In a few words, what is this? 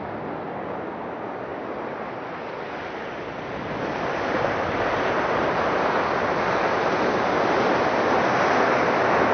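ocean waves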